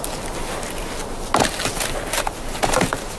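Alpine ibex bucks sparring, their horns knocking together in sharp clacks: one loud clack just under one and a half seconds in, then a quick run of three or four clacks about a second later.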